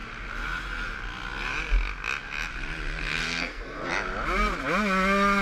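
Motocross dirt bike engine heard from on the bike, revving up and down through the gears as the rider works the throttle around the track, with a sustained high rev about five seconds in that drops off near the end. Low thumps sound intermittently under the engine.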